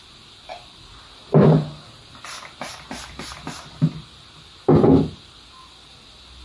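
A small metal spoon knocking against a stainless steel bowl while turmeric powder is shaken off it: two louder knocks about three seconds apart, with a quick run of five or so light ticks between them.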